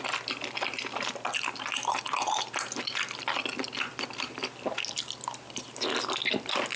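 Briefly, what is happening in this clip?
Close-up chewing of jjajang tteokbokki, chewy rice cakes and noodles in black bean sauce, with many small wet clicks and smacks of the mouth.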